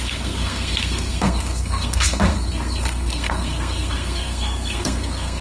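A flat mop knocks and taps against the tile floor and furniture a handful of times as it is pushed about. Small birds chirp continually in the background over a low steady hum.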